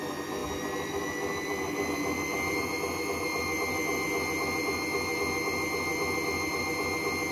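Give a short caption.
VON front-loading washing machine drum spinning up.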